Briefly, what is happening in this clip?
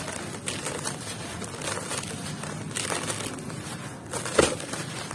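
Dry sand-and-cement moulded shapes being crushed and crumbled by hand: gritty crunching and crackling, with loose grit running and spilling into a plastic tub. The crunches come irregularly.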